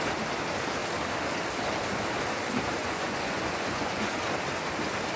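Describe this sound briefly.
A steady, even hiss that does not let up.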